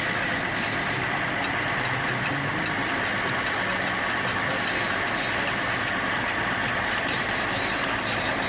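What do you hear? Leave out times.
Steady engine and running noise of a moving vehicle, with an even low hum under it.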